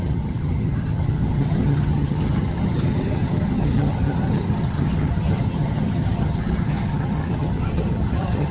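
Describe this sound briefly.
Airport terminal concourse ambience: a steady low hum with a murmur of distant travellers' voices.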